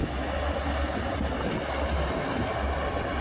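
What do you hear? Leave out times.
Caterpillar hydraulic excavator's diesel engine running under load as it digs and loads dirt.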